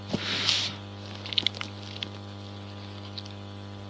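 A few faint computer keyboard and mouse clicks over a steady low electrical hum, with a soft breathy hiss about half a second in.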